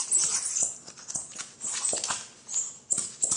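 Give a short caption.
A dog rolling and wriggling on its back on a hardwood floor with a toy in its mouth: a rapid run of scratching and rubbing noises mixed with small vocal noises from the dog.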